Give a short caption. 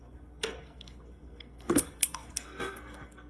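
Dog lapping briefly at sparkling water in a stainless steel bowl.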